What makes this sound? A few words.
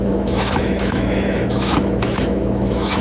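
trading cards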